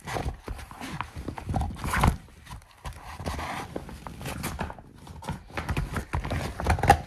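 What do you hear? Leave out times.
A dog gnawing and crunching a lamb bone.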